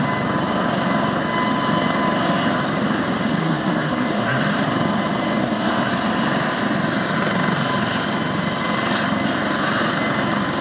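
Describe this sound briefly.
Eurocopter AS365 Dauphin II helicopter's twin turboshaft engines and rotors running on the ground before takeoff. A loud, steady turbine whine over a dense rush of rotor and exhaust noise.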